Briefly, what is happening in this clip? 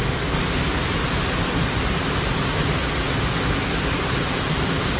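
Steady, even rush of stream water flowing through the jungle.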